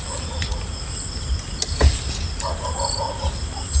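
Male papaya flower stalks snapping off by hand, a few sharp clicks with light rustling of the plant, over the steady chirring of night insects.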